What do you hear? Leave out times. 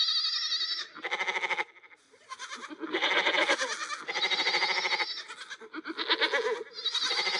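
Goat bleating.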